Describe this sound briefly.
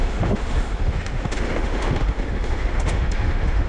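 Heavy wind rumble on the microphone, steady and loud, with scattered sharp clicks and knocks throughout.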